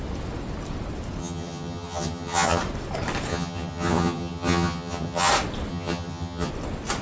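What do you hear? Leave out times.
Close-miked mouth sounds of a man eating shrimp Alfredo pasta: scattered wet clicks and smacks as he chews, two of them louder.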